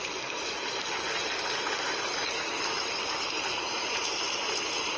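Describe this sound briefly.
Steady rushing, hissing noise like running water or rain, with no breaks and no change. It is the masking bed of a subliminal audio track.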